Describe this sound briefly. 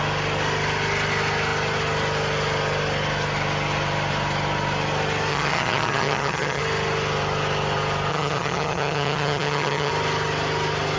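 John Deere garden tractor's engine running steadily as the tractor is maneuvered.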